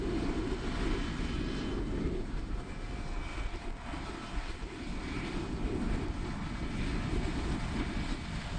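John Deere 8400R tractor's six-cylinder diesel running steadily under load as it pulls a strip-till seeder across the field, a continuous low drone.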